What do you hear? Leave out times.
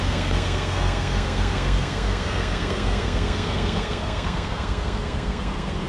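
Volvo EWR150E wheeled excavator's diesel engine running steadily under working load, with its hydraulics.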